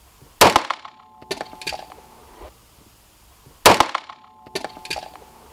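Two pistol shots about three seconds apart in an indoor range, each followed by a few light metallic clinks and a short metallic ring. The rounds strike a P.A.K. blank-firing pistol hanging from a rope and knock it down.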